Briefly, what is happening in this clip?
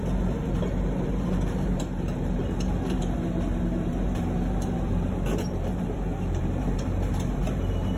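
Caterpillar crawler bulldozer's diesel engine running steadily.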